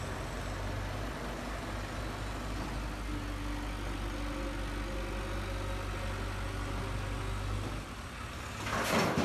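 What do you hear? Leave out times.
JCB 3DX backhoe loader's diesel engine running steadily.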